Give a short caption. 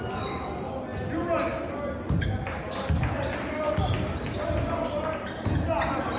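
A basketball being dribbled on a hardwood gym floor, repeated bounces, under the chatter and calls of players and spectators echoing in the gym.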